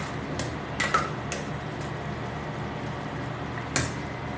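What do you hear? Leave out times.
A metal ladle clinking and scraping against the side of an aluminium cooking pot while stirring a thick sweet and sour sauce.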